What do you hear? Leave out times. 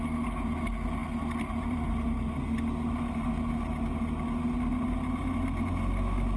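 Spec Racer Ford race car engine running loud and steady under throttle.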